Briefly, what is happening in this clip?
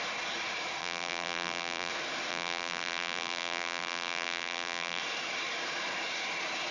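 Boeing 747-400's four jet engines climbing out after takeoff: a steady, loud roar with a faint steady whine over it.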